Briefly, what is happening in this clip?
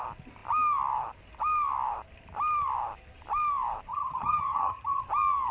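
Zebra dove (perkutut) calling.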